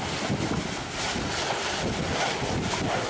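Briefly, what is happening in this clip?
Strong storm wind rushing and buffeting the microphone in a steady, loud roar of noise.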